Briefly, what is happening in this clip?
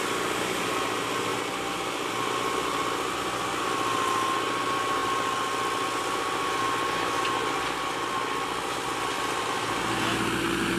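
Same Explorer 90 tractor's diesel engine running steadily under load while it pulls a five-shank subsoiler through the soil.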